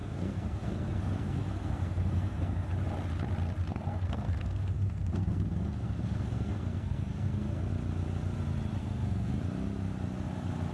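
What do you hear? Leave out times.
Can-Am Outlander XMR ATV V-twin engine running under steady load while crawling through deep water.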